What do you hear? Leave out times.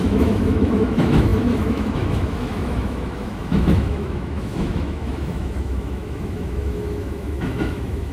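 Keio 7000 series electric train running, a steady low rumble with a few wheel clacks over rail joints.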